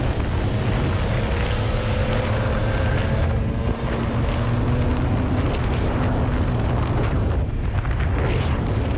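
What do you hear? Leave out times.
Off-road vehicle engine running under way.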